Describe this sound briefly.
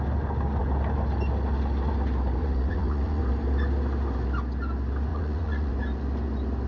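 Heavy diesel earthmoving machinery running steadily with a deep rumble.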